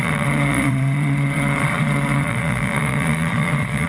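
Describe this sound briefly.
Stand-up jet ski's engine running at speed, its pitch dropping and rising again a few times with throttle changes, over the rush of water spray.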